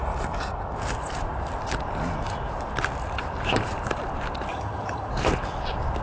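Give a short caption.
Knife cutting the head off a scaled largemouth bass: scattered sharp cracks as the blade works through the backbone.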